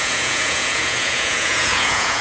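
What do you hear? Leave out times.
Upholstery steam cleaner's hand tool working over a chair's fabric: a steady loud hiss over the machine's low motor hum.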